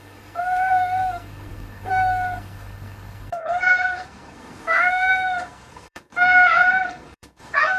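Ragdoll cat meowing for food: six drawn-out, pitched meows, about a second apart.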